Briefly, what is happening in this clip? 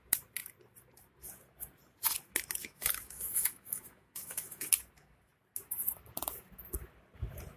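Tape and plastic packaging being peeled and crinkled by hand in irregular crackles, with scattered sharp clicks and taps as a new tablet and its keyboard dock are handled.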